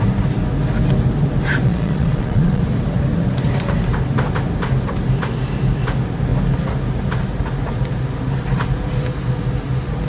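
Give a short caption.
Black Sharpie felt-tip marker writing on paper: faint, irregular scratches and taps of the pen strokes, over a low steady hum.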